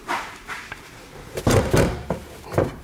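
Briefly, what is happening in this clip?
Irregular clunks, knocks and scraping of the heavy steel parts of a home-built 2x72 belt grinder being handled and fitted back together on a wooden workbench.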